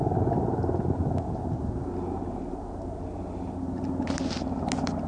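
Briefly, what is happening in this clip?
Two military helicopters flying over, their rotors and engines making a steady low drone.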